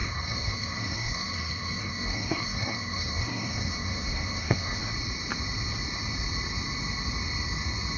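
Night insect chorus in tropical forest: a steady, unbroken shrill hum at several pitches at once, with a few faint clicks in the middle.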